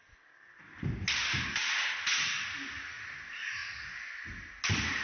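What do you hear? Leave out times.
Lightsaber blades clashing in sparring.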